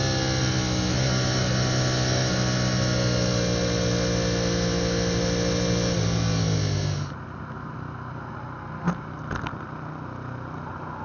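Yamaha YZF-R1 racing superbike's inline-four engine at high revs under power, with short breaks in pitch at gear changes and revs falling near the end as it eases off. About six and a half seconds in it cuts off suddenly to a much quieter steady background with two sharp knocks.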